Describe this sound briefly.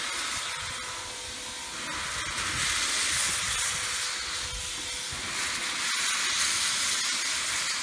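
Nickel Plate Road 765, a Lima-built 2-8-4 Berkshire steam locomotive, hissing steam from its open cylinder cocks.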